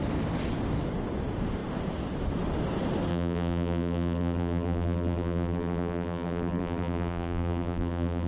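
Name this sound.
ocean waves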